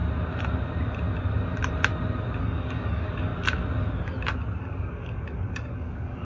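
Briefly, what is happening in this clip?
Fingers smoothing double-sided grip tape around a golf club shaft: scattered small clicks and light handling noise over a steady low hum.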